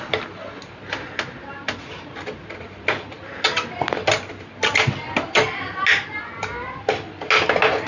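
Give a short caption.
Irregular clicks, taps and scratches of a metal hand tool working around the edge of a plastic stencil's circle opening, cutting a round hole in LED TV backlight reflector paper.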